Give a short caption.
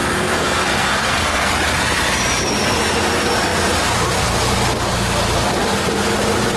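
Inside an auto-rickshaw (three-wheeler) on the move: its small engine runs steadily under a constant hiss of tyres on the wet road and wind through the open sides.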